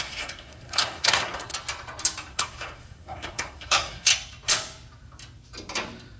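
Irregular metallic clicks and clinks from new steel fuel lines and their brass flare nuts being handled and threaded together by hand at the truck's frame rail, with a few louder clinks about four seconds in.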